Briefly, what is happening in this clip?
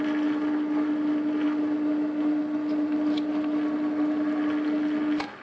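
Pillar drill switched on with a click, its motor running at speed with a steady hum and the 5 mm bit spinning free above the steel panel.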